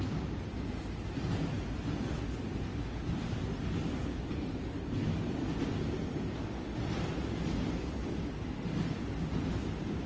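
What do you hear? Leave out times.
Freight train of autorack cars rolling past: a steady heavy rumble of steel wheels on the rails, with repeated clickety-clack as the wheel sets cross rail joints.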